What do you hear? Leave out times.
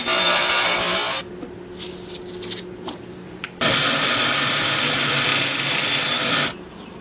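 Table saw cutting a hardwood handle block.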